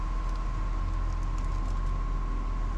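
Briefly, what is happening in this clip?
Car idling in place, a steady low rumble heard from the cabin.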